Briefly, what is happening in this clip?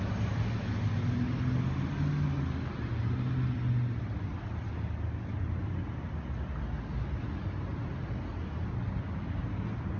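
Road traffic with a car engine running close by.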